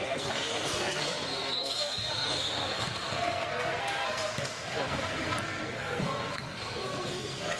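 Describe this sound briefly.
Echoing gymnasium ambience: indistinct chatter from players and spectators in a large hall, with a basketball bouncing on the hardwood floor as a player dribbles at the free-throw line.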